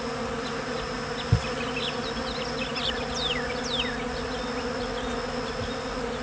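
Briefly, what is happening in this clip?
Swarm of bees buzzing in a steady, even hum as they work flowering corn tassels.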